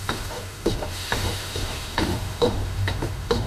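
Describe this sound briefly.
Chicken and ginger sizzling in a hot wok while a wooden spoon stirs them, knocking and scraping against the pan in irregular sharp taps over the steady frying hiss.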